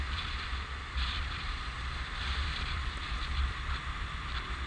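Wind rumbling on the microphone of a camera riding on a moving motorbike, over a steady rush of road noise.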